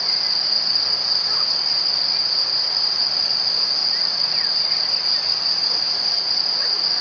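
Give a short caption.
A steady, high-pitched insect chorus trilling without a break.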